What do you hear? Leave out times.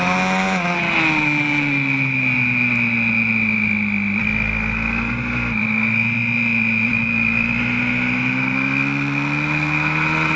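YCF 125cc four-stroke pit bike engine heard close up from on board, pulling up in pitch on the straights and falling away as it slows for corners, with several abrupt jumps in pitch at gear changes. A steady high whine runs over the engine note.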